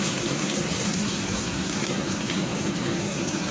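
Garlic cloves frying in hot mustard oil in a kadhai: a steady sizzle with scattered small pops and crackles, over a steady low hum.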